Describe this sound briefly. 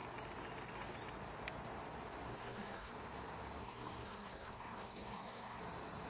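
Steady, unbroken high-pitched chorus of insects, with short faint chirps over it now and then.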